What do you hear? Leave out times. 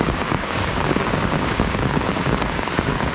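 Heavy rain falling steadily, a dense even hiss with close drops spattering throughout.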